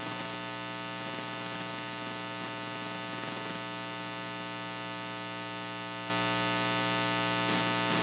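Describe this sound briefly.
Steady electrical mains hum, a buzz with many overtones over light hiss.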